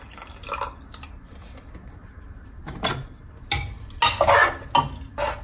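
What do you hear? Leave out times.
Water and a metal spoon in a pressure cooker of rice.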